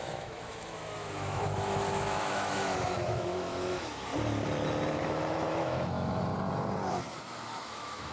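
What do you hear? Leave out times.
A hillclimb racing car accelerating hard up the hill past the microphone.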